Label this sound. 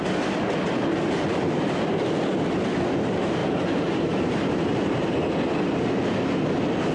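subway train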